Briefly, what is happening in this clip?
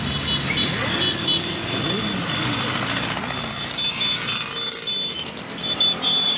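A procession of motorcycles riding past one after another, engines rising and falling as each goes by, giving way to a stream of motor scooters.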